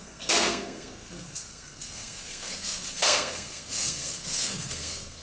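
A cloth duster wiping chalk off a blackboard: light, hissy rubbing strokes, two of them sharper and louder, about half a second in and again about two and a half seconds later.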